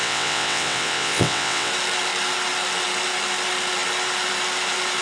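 SilverCrest SSM 180 A1 smoothie maker's motor running steadily with the jar empty and unloaded, a steady whirr with a steady tone over it. A single sharp click about a second in.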